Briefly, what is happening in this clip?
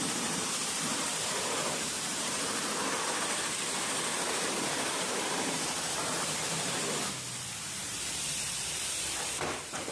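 Pressure washer jet spraying hard against the muddy chassis and body of a large RC truck, a loud steady hiss of water that cuts out briefly a few times.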